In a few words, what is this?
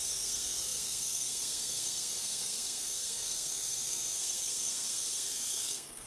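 tattoo machine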